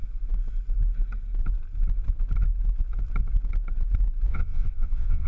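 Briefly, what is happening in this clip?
Mountain bike riding down a rough, stony track, heard through a bike-mounted action camera. Steady wind noise buffets the microphone, and continual irregular rattles and knocks come from the bike and camera mount jolting over the bumps.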